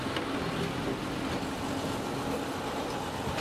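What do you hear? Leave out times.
Narrow-gauge diesel locomotive 199 051 with its engine running steadily as it hauls a short freight train slowly past.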